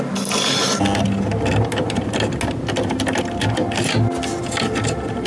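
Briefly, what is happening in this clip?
Sony MHC-RX99's CD changer mechanism cycling a disc.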